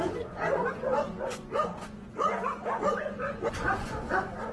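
Shelter dogs barking and yipping, many short barks in quick succession, some of them overlapping.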